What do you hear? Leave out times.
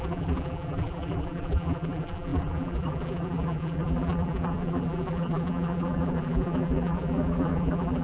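A truck engine drones steadily at highway speed with road noise, heard from inside the cab.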